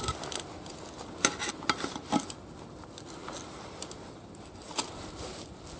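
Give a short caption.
Steel tyre levers and pry bars working at a rusted tyre bead on a steel tractor wheel rim: scattered metal scrapes, clicks and taps as the bead is pried from the rim and starts to come loose.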